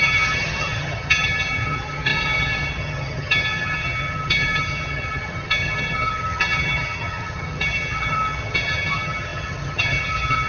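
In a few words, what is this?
locomotive bell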